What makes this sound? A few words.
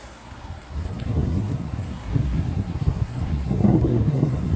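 wind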